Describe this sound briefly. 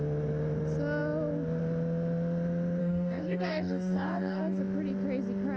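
Sport motorcycle's engine heard from the rider's seat, pulling away and accelerating.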